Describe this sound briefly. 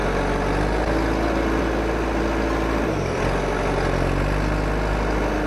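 Heavy diesel engine running steadily at low revs.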